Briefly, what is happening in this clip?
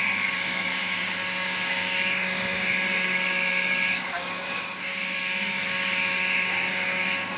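Small electric motor of a homemade PVC-pipe water jet running steadily, a continuous electric whine whose brighter part swells and dips as the unit is handled.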